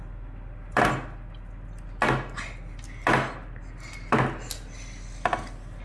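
A bowl being knocked or tapped: five sharp knocks about a second apart, each with a brief ring, the last one softer.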